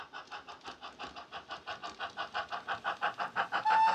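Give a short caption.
Sound decoder in a Hornby OO model of a GWR Castle Class 4-6-0 steam locomotive, playing steam exhaust through its small speaker.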